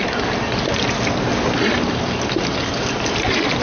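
Water squirting from a plastic squeeze bottle and splashing onto a flat rolled-steel griddle top, rinsing off soapy cleaner.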